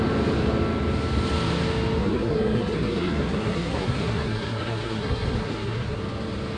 inside the museum - exhibition nam june paik award 2010.
installation of 3 16 mm movie projectors by artist Rosa Barba
soundmap d - social ambiences, art spaces and topographic field recordings